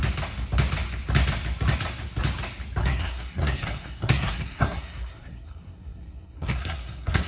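Speed bag being punched, the bag hitting against its wall-mounted platform in a loose, uneven rhythm of about two to three hits a second. The hitting stops for about a second and a half, then a few more hits come near the end.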